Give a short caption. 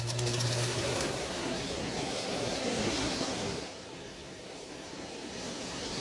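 Sea waves breaking and washing up a beach.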